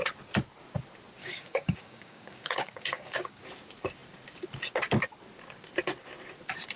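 Cardstock panels being handled and pressed down onto a card base on a glass craft mat: faint, scattered paper rustles and small clicks and taps at irregular intervals.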